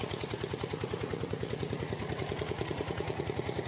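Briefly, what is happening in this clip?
Old 25 hp Petter single-cylinder diesel engine running steadily with a fast, even knock, driving a belt-driven water pump.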